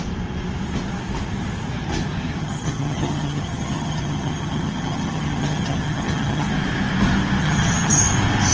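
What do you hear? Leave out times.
Diesel-electric multiple unit (DEMU) coaches rolling past along the platform: a steady rumble of wheels on rail with a low diesel engine hum.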